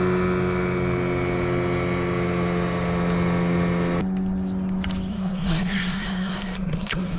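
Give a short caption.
A boat's motor running steadily, its pitch sagging slightly.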